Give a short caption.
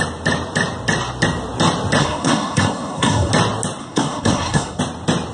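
Hammer tapping a small metal part clamped in a bench vise to shape it.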